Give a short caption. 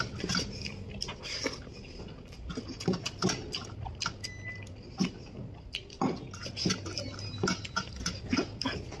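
A person chewing and smacking their lips while eating rice and boiled egg by hand, giving irregular wet mouth clicks and smacks.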